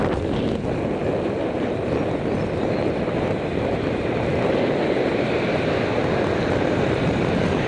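Steady rush of wind noise and road rumble on the microphone of a camera riding a bicycle along a paved street, stopping abruptly near the end.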